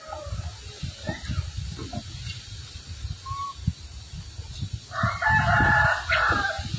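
A rooster crowing once, a call of about a second and a half starting about five seconds in, over a low rumble.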